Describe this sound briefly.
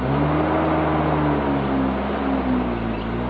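The vehicle's engine, heard from inside the cab, runs low and steady while it rolls.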